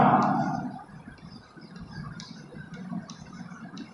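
Chalk writing on a blackboard: faint, light, irregular taps and scratches as letters are formed.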